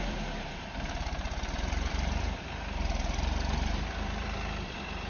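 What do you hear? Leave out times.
Massey Ferguson 9500 Smart tractor's 58 hp diesel engine running with a loaded brick trolley hitched.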